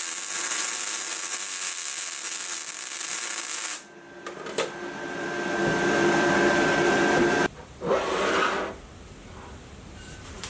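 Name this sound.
welder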